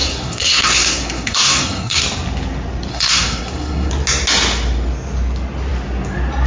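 Brown packing tape being pulled off its roll in short, rasping rips, about six pulls in the first five seconds, as it is wound around a roller pole joint, followed by quieter handling.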